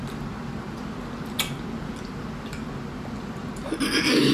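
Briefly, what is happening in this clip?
Steady low hum of a room fan and air conditioning.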